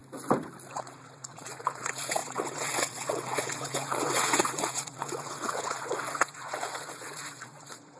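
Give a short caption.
Water slopping and splashing around an aluminum canoe in the shallows.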